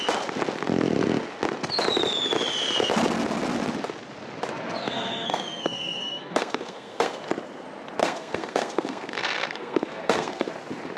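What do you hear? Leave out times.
131-shot firework cake firing: a rapid run of sharp cracks and bangs from the shots and bursting stars.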